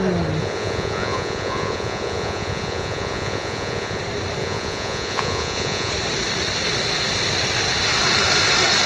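A steady rushing noise with faint, scattered distant voices, growing a little louder over the last couple of seconds.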